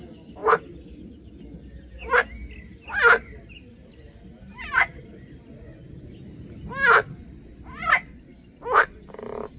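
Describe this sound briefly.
Water frogs (Pelophylax, green frogs) calling.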